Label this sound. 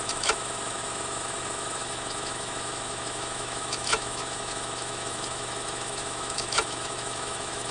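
motor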